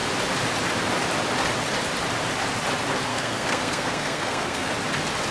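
Hail mixed with rain falling steadily on a concrete patio and lawn: a dense, even patter dotted with many small sharp ticks from the hailstones.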